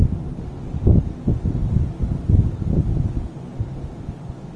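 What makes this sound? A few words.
microphone noise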